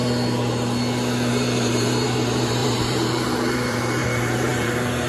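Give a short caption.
Backpack leaf blower running steadily: a constant engine hum under a broad rush of air.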